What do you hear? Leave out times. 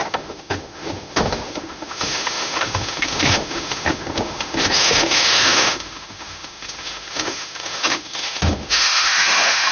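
Handling noises: irregular rustling with light clicks and knocks as things are picked up and moved about.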